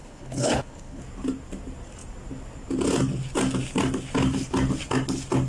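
Scissors cutting through brown pattern paper: a single snip under a second in, then a steady run of snips, about three a second, from about three seconds in.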